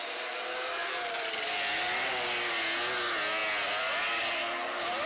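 Several two-stroke speedway sidecar engines, a Suzuki GT750 triple among them, racing together, their revs rising and falling as they lap the track, with one short rising rev about four and a half seconds in.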